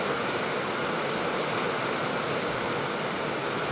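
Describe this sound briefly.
Steady rain falling on tiled roofs and trees: an even hiss that keeps the same level throughout, with no single drops or gusts standing out.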